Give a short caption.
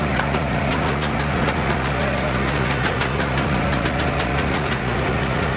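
Small gas engine of a Wolfe Ridge compact commercial hydraulic log splitter running steadily under load while logs are split, with a few sharp cracks of wood giving way.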